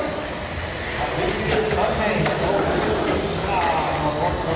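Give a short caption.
Speech that runs almost without pause over the steady noise of a busy hall, with a few sharp clicks.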